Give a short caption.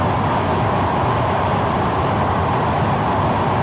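Passenger train running at speed across the Padma Bridge's rail deck, heard from an open coach window: a loud, steady rush of wheel-on-rail noise and moving air.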